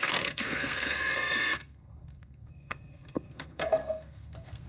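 Milwaukee cordless impact wrench on a bolt: a couple of sharp hammering blows, then a whirring run that rises in pitch and stops about two seconds in. A few light knocks follow.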